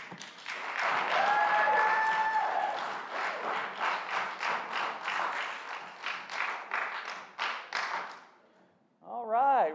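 Church congregation applauding, dense clapping that thins out and stops about eight and a half seconds in, with one voice calling out over it near the start.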